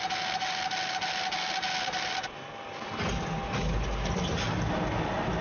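Automated warehouse handling machinery running: a steady whine with a rapid, even ticking, then, about two and a half seconds in, a lower motor rumble.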